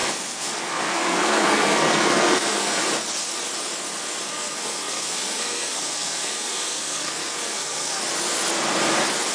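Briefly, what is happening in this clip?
Spray foam gun hissing steadily as it sprays polyurethane foam onto a wall, growing louder and softer in long stretches, with a faint steady whine underneath.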